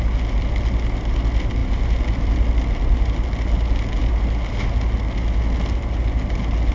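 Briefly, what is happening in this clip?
Steady driving noise heard from inside a car's cabin, engine and tyres on a wet road, mostly a deep low rumble.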